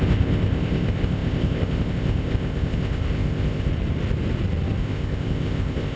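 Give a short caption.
Caterham R300 Superlight heard from an onboard camera in its open cockpit while cruising at steady road speed: a steady, even rush of engine, road and wind noise.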